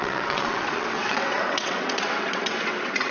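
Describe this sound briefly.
Ice hockey practice in an indoor rink: skate blades scraping on the ice and scattered sharp clicks of sticks and pucks, over a steady hum.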